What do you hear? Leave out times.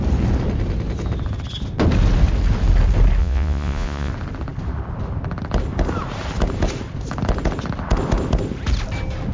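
Battle gunfire from a film soundtrack: rapid automatic-weapon bursts and shots, close together.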